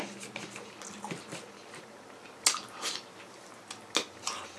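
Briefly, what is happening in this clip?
A person biting and chewing chicken wings, with irregular wet smacks and clicks of mouth and teeth.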